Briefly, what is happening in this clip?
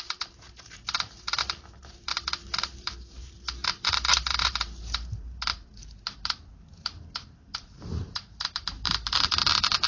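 Geiger counter clicking with its probe held against pitchblende uranium ore.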